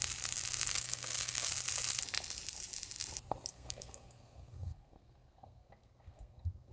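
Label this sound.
frying food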